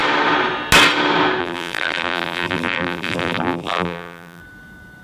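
Hammer striking a plate of welded steel strips on a steel welding table to flatten strips that aren't quite flat. Two sharp, ringing blows about a second apart come first, then a few lighter metal clanks as the plate is handled and tipped up.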